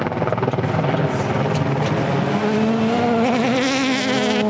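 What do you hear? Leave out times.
Hyundai i20 Coupe WRC rally cars on loose gravel, their turbocharged engines revving hard and climbing and dropping in pitch through gear changes, over a steady hiss of tyres and flying gravel, in several passes one after another.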